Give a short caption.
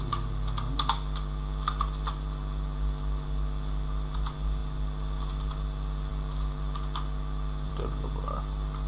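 Computer keyboard typing: scattered, irregular keystroke clicks over a steady electrical hum.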